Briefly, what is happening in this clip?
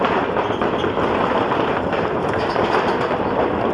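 Motorcycle riding across a wooden-plank bridge: a steady, dense clatter of the planks knocking under the tyres, blended with the motorcycle's running noise.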